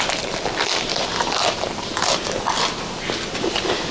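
Crust of a fresh baguette crunching as it is bitten and chewed, a run of short crisp crackles in the first three seconds, then fainter chewing.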